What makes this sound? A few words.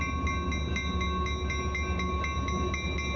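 train horn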